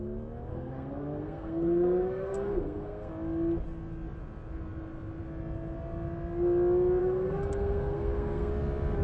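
Porsche 911 GT3 RS's naturally aspirated flat-six accelerating hard at full throttle. The pitch climbs for about three seconds and drops sharply at an upshift, then holds high and steady with small rises before the revs fall away near the end.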